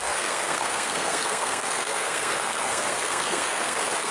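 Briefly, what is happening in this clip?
Shallow river flowing over a stony bed, a steady, unchanging sound of running water.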